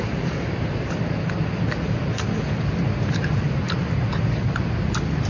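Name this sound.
clicks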